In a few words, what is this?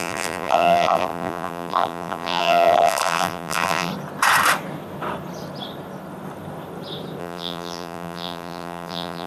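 cat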